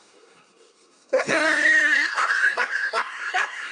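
A man breaks into loud laughter about a second in: a long high wheezing laugh, then rapid 'ha-ha' pulses about two or three a second.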